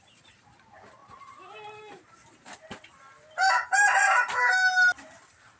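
A rooster crows once, loud, starting about three and a half seconds in and lasting about a second and a half. Fainter chicken calls and a few soft knocks come before it.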